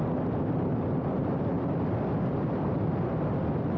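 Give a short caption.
Radical race car heard from on board at speed: a steady, loud rush of wind and road noise with the engine note faintly under it, shifting in pitch.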